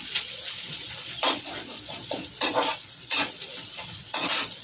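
Onions frying in hot oil in a steel kadhai, sizzling steadily, while a metal ladle is stirred hard through them, scraping and clinking against the pan about eight times at irregular intervals.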